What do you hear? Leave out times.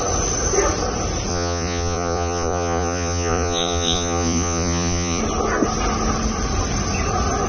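Steady high-pitched chorus of insects buzzing without a break, with a few faint short chirps lower down.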